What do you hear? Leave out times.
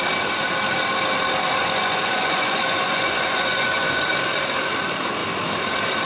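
A tool-post grinding wheel on a lathe grinds the face of a spinning flywheel. It makes a steady grinding hiss with thin high ringing tones, over the hum of the lathe and grinder motors.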